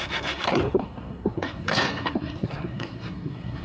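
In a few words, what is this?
hacksaw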